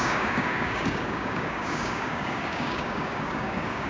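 Steady road traffic noise, an even rumble and hiss with no distinct events.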